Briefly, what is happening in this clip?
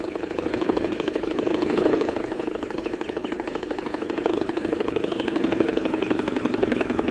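Small propeller engine of a model aeroplane running fast with a rapid buzzing rattle, a runaway engine left running because it can't be shut off.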